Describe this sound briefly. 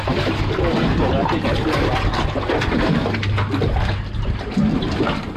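Water splashing and sloshing around a small fishing boat, with irregular knocks and a low steady hum underneath.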